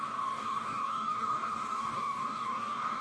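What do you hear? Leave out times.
Carbide-cartridge trepanning tool cutting into a Grade 5 titanium forging on a lathe under water coolant.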